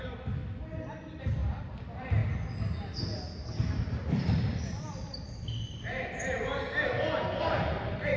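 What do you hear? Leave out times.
Basketball being dribbled and bounced on a hardwood gym floor, a string of knocks throughout.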